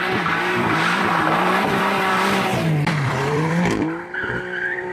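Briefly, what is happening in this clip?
BMW M4's twin-turbo straight-six revved hard, its note repeatedly rising and falling.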